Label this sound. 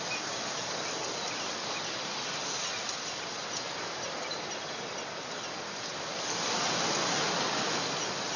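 ambience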